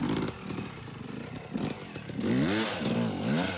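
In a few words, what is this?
dirt bike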